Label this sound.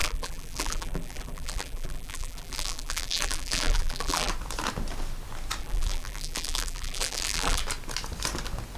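card pack wrapper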